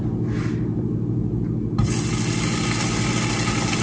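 Butter sizzling in a hot frying pan: a steady hiss that starts about two seconds in. There is a light knock at the start and another near the end.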